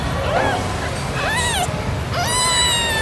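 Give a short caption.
Newborn kittens mewing in high, thin cries while jostling to nurse: hungry kittens competing for milk. About four calls.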